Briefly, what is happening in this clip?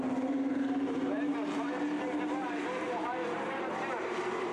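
Dirt-track race trucks running laps, their engines rising and falling in pitch over and over as they accelerate on the straights and lift off for the turns.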